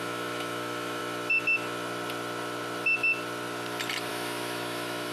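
Handheld infrared thermometer beeping, two short high beeps, then two more about a second and a half later, as temperature readings are taken. Underneath, the hot air rework station runs with a steady hum.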